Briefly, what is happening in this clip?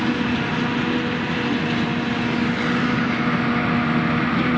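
Claas Jaguar 970 self-propelled forage harvester chopping grass at work: a loud, steady engine drone mixed with the noise of the tractor pulling the trailer alongside.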